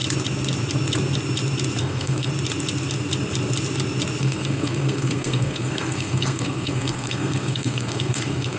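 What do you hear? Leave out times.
Burning firewood crackling: irregular sharp pops and snaps over a steady low hum.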